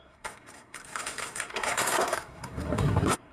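A fork working at food on a plate: a short clink near the start, then a couple of seconds of scraping and rustling as a forkful of enchilada with shredded lettuce is cut and scooped up, stopping suddenly just before the end.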